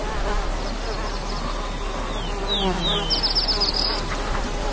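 Biting flies buzzing steadily at a low level, with a few short, high, falling chirps around the middle.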